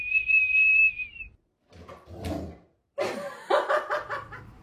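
A small plastic whistle held in a golden retriever's mouth, sounding one steady high note for about a second and a half. After a short gap come other, weaker sounds of unclear source.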